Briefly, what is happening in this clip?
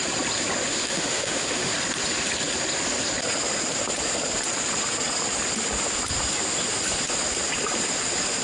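Water trickling, with a steady high insect drone and occasional light clicks and knocks.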